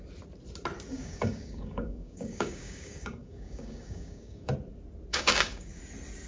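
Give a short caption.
Scattered scrapes and clicks of a metal tool prying at the lid of a gallon can of primer.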